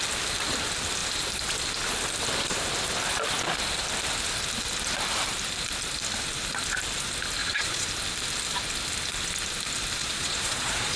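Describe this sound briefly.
Chopped meat sizzling in a small steel frying pan over campfire embers, with sharp spits and the scrape of a wooden stick stirring now and then.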